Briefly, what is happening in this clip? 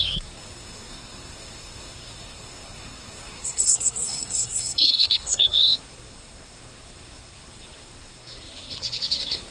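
Small songbirds singing in short phrases.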